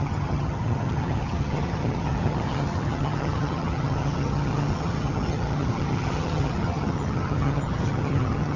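Steady outdoor background noise, mostly a low rumble with an even hiss above it and no distinct events.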